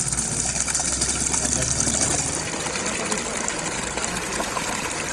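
Water running and splashing down a small rocky garden stream, a steady rushing hiss that becomes quieter about two and a half seconds in.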